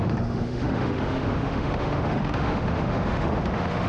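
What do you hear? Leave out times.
2017 Kawasaki Z650's parallel-twin engine on its stock exhaust accelerating away.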